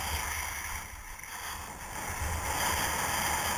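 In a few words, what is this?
skis on snow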